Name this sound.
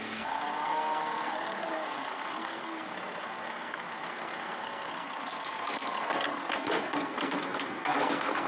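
engine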